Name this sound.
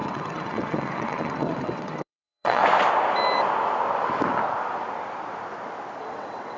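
traffic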